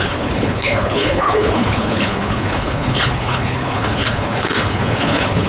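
Close-up eating sounds from a person eating rice by hand: chewing, with fingers mixing rice on a metal plate. About five sharp clicks are scattered through it, the loudest near the end.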